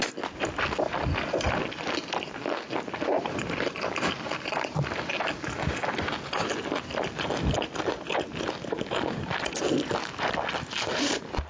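Close-miked chewing of a mouthful of boiled cabbage wrapped around spicy stir-fried pork and kimchi: an irregular run of small wet mouth clicks and smacks.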